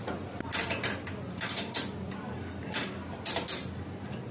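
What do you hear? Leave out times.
Pieces of metal clinking together, with a string of sharp ringing clinks.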